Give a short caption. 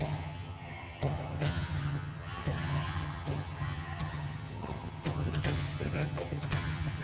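Volleyballs bouncing and being struck on a hard gym court, a string of sharp impacts at irregular intervals, with voices in the background.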